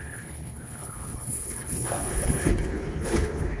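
Boat's front door being swung open on gas-spring struts: a low rumble that slowly builds toward the end, with a faint high hiss over the first couple of seconds.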